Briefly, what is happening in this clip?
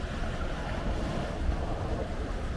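Gentle sea waves washing up over a sandy, rocky beach: a steady, softly swelling wash of surf with no sharp breaks.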